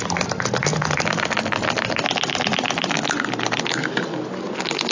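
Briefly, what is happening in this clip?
Rapid crackling and clicking from a plastic soft-drink bottle with a pump-spray nozzle being handled and worked.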